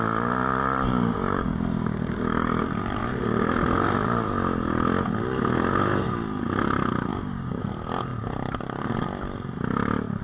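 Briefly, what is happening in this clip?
Dirt bike engine revving up and easing off again and again as it is ridden over a rough dirt track, its pitch climbing and dropping with the throttle.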